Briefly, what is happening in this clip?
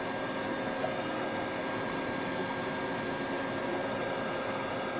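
Custom-made fume extractor's fan running steadily: a constant rush of moving air with a faint, unchanging hum.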